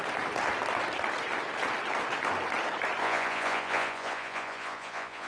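Audience applauding: a dense patter of many hand claps that eases off slightly near the end.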